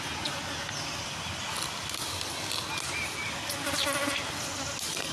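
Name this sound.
ambience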